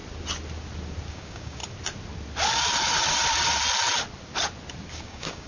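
Small cordless electric screwdriver running for about a second and a half with a steady whine, driving the screw that holds the voltage regulator to its heatsink on a circuit board. A few light clicks of the board being handled come before and after.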